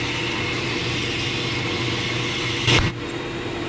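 Bench belt sander running steadily, a hiss over a low hum. About three seconds in comes one short, sharp crack, the loudest sound.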